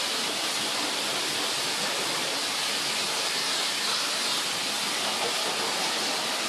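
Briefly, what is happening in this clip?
High-pressure washer spraying water: a loud, steady hiss of the jet with water spattering on the wet seats and metal floor of the vehicle's interior.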